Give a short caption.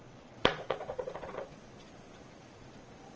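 A single click.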